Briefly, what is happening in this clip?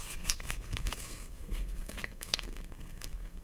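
A sheet of rhinestone mesh trim being handled.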